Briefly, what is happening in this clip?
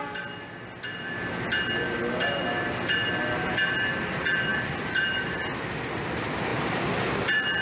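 CC 206 diesel-electric locomotive running past close by.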